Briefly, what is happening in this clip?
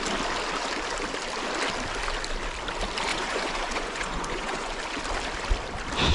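Steady gurgling of running water.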